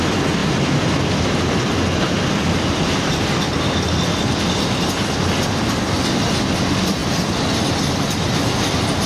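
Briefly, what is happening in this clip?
Container flat wagons of a freight train rolling past, a steady noise of steel wheels running on rail.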